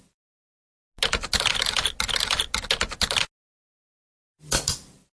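Typing on a computer keyboard, a quick run of keystrokes lasting about two seconds, then a sharp double click about a second later.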